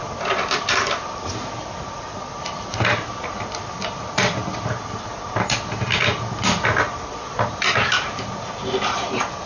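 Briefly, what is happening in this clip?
Plastic K'nex rods and connectors clicking and clattering as they are handled and snapped together by hand: scattered sharp clicks and short rattling runs of clicks, about a dozen spread through.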